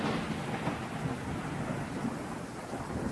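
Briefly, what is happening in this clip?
Thunder rumbling over steady rain, slowly dying away.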